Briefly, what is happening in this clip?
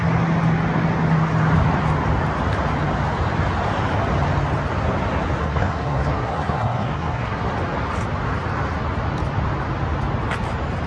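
Dodge Charger Scat Pack's 392 HEMI V8 running with a steady low drone.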